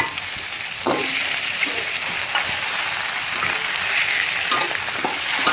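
Stir-frying in a wok: sliced onion and chilli sizzle steadily in hot oil, with a metal spatula scraping and clicking against the pan every so often. Squid pieces go in once the aromatics are fragrant.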